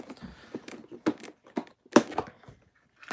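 Someone rummaging by hand among objects: irregular knocks and clicks with light rustling, the sharpest knocks about halfway through.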